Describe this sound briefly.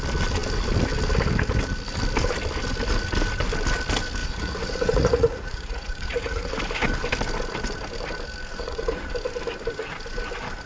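Yeti SB6 mountain bike ridden downhill over dirt and rock: a constant rush of wind on the microphone, tyres rolling on the trail, and frequent knocks and rattles as the bike goes over bumps.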